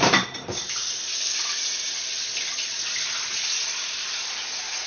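A short clatter of kitchenware in the first second, then a steady hiss that runs on without a break.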